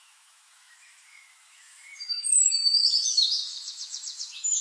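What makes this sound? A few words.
bird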